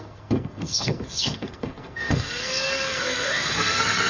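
Cordless drill starting with a click about two seconds in and running as a steady whine, its pitch dipping briefly under load and then recovering.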